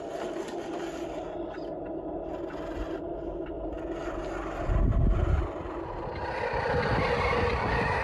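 Small electric motors of radio-controlled construction models whirring, with gravel scraping, growing louder from about six seconds in. There is a brief low thump a little past halfway.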